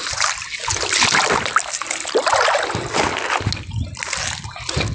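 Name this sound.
water splashing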